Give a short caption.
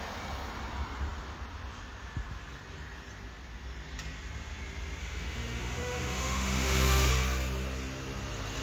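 Street traffic: a car drives past.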